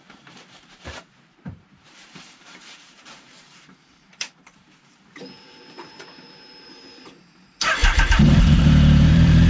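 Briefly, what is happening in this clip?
A few faint clicks.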